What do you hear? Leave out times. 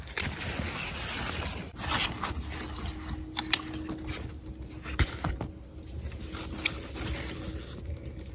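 Hand pruning shears snipping eggplant stems.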